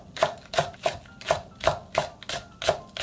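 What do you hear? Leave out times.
Chef's knife slicing a Korean green onion (daepa) on a wooden cutting board.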